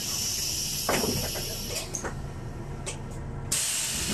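City bus's pneumatic passenger doors working: a steady hiss of compressed air stops about two seconds in, a few sharp clicks of the door mechanism follow, and the air hiss starts again just before the end, over the low hum of the idling bus.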